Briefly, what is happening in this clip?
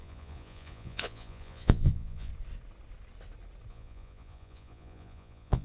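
Scattered small clicks and knocks over a faint low rumble.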